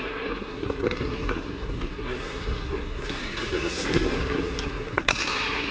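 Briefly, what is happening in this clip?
Ice hockey play heard up close.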